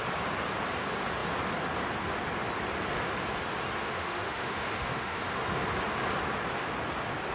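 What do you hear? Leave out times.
Surf breaking and washing up a sandy beach: a steady wash of noise that swells and eases with each wave.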